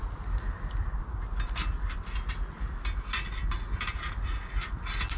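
Small wood fire in a metal box stove crackling, with light clicks and knocks as sticks are fed in by hand; one sharper click about four and a half seconds in is the loudest.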